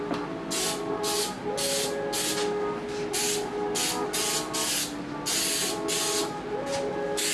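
Aerosol spray can sprayed in about a dozen short bursts, with one longer burst near the middle.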